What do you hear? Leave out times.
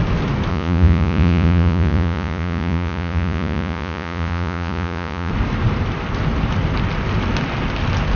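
Steady rain with rolling thunder.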